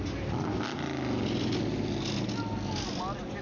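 Engine of a lowered classic American sedan running as the car rolls slowly past, with a sharp knock about half a second in.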